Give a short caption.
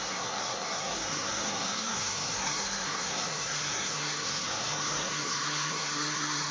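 Gram reciprocating ammonia refrigeration compressor and its electric drive motor running steadily: a strong, even hum over a dense mechanical clatter, with no change in speed.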